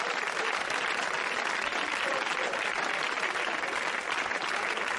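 Live audience applauding: steady, dense clapping.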